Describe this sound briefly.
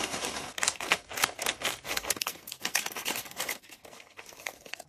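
Plastic snack packets crinkling as they are handled and opened, with crunchy puffed snacks rattling out onto a plastic tray. The sound comes in several loud crackling bursts separated by short pauses.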